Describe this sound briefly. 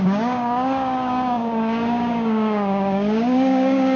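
Rear-wheel-drive rally car engine revving hard, its pitch dropping.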